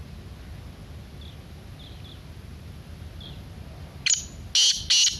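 Black francolin calling: a loud run of four harsh notes starting a little over three and a half seconds in. A few faint chirps come before it.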